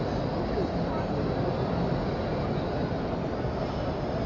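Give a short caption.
Indistinct voices over a steady low rumble of hall ambience.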